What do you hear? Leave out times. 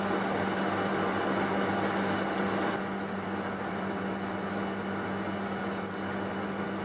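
Metal lathe running and cutting grooves into a thick steel bar under dripping coolant: a steady mechanical hum with several fixed tones and a noisy cutting texture.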